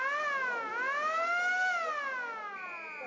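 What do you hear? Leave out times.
Football ground siren sounding.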